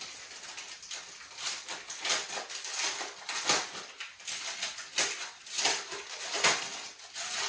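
Plastic bag rustling and crinkling in irregular bursts as it is handled and opened, with the packets of diamond painting beads inside.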